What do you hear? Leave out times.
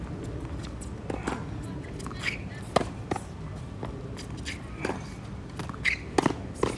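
Tennis balls struck with racquets and bouncing on a hard court during a rally: a series of sharp pops at irregular intervals.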